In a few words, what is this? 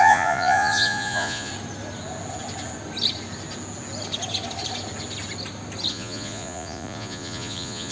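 rooster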